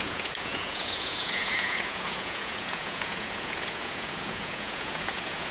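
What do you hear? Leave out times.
Light rain falling on a creek's surface, a faint steady hiss.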